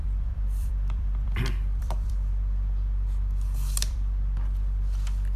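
Pen tip scratching faintly on paper as numbers are written, over a steady low hum. About three and a half seconds in there is one brief, sharper scrape as an object is moved on the desk.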